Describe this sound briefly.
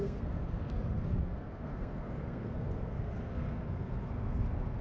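Wind buffeting the microphone in a steady low rumble.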